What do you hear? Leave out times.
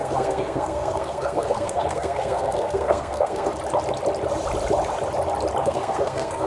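Dry ice (solid CO2) bubbling in a sink full of water, a steady dense bubbling as the gas escapes.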